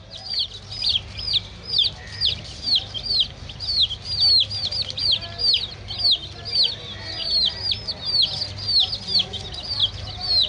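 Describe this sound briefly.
A group of baby chicks peeping without a break.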